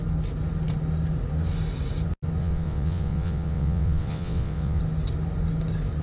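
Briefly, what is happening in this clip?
Steady low hum inside a car, with scattered scrapes, clicks and rustles from a plastic fork in a paper food tray and a paper salt packet.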